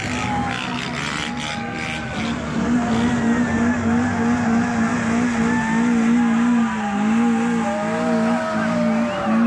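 A car engine held at high revs with a steady, slightly wavering pitch while its tyres squeal, typical of a burnout or hard launch.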